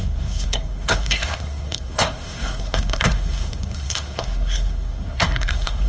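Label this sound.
hatchet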